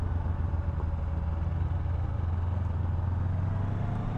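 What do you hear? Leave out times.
Parallel-twin sport motorcycle engine running steadily on the move, mixed with wind noise.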